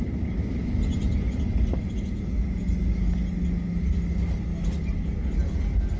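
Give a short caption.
Steady low rumble inside the cabin of a Boeing 737-900ER taxiing: its CFM56 engines at taxi power and the wheels on the taxiway, with a faint high steady whine.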